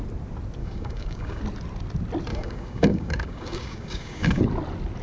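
Wind rumbling on the microphone, with a few knocks and clicks of gear against the paddle boards. The loudest knock comes about three seconds in, with another about a second and a half later.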